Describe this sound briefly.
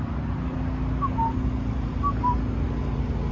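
A steady low engine rumble.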